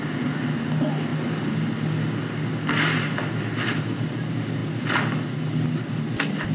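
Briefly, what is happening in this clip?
Steady mechanical hum and rumble of a Steenbeck flatbed editing table running a 16mm work print.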